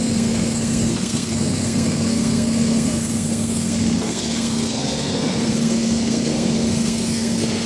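A PP/PE woven-bag and film washing line running: loud, steady machinery noise with a constant low hum.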